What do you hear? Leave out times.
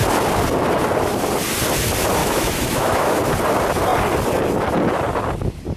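Rough sea surging and foaming in a deep hole in coastal rock, with surf breaking along the shore, heavily mixed with wind buffeting the microphone.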